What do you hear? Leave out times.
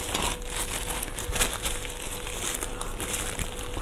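Biting into and chewing a Northeastern Chinese blood sausage, with many short wet clicks and smacks of mouth and sausage skin, and the crinkle of plastic food gloves handling it. A faint steady hum runs underneath.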